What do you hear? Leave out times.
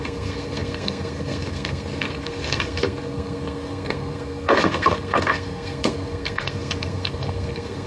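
A Gelatos gel crayon rubbing and scratching faintly across paper as a stripe is coloured in, over a steady low electrical hum.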